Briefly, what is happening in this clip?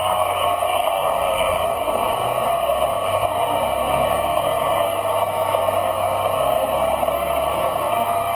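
Off-road vehicle engine running steadily under way, its pitch rising and falling slightly as the vehicle drives along a sandy dirt trail.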